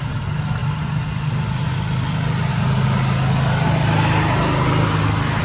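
A motor vehicle's engine humming, growing louder through the middle and easing slightly near the end.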